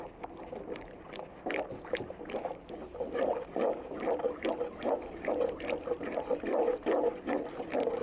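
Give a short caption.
Wooden spoon stirring dovga, a thick yogurt soup with greens, in a large pot.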